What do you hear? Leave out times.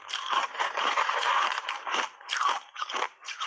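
Ice coated in thick matcha powder being bitten and chewed close to the microphone.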